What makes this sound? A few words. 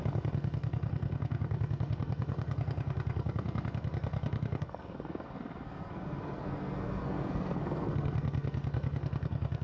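helicopter cannon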